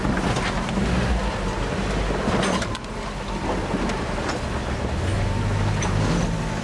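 Off-road 4x4's engine running under load as it crawls over rough trail, its pitch rising in two revs, about four and a half seconds in and again near the end. Knocks and rattles from the vehicle jolting over roots and rocks, the sharpest just before two and a half seconds in.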